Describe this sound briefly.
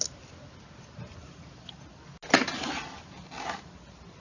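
A wooden spatula scraping and stirring granulated sugar through chopped feijoa in a large metal bowl.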